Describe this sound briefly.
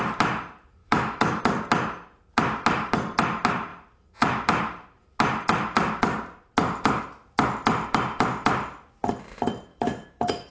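A mallet taps a ring on a steel ring mandrel in quick bursts of strikes, rounding the band to shape. The taps thin out to scattered knocks.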